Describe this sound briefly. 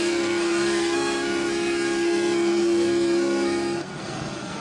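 Machine-shop noise from automated machine tools working metal.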